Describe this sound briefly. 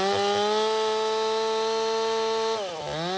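Farmertec MS361 kit chainsaw, a two-stroke, running hard through cuts, its engine pitch repeatedly dipping and climbing with load and throttle.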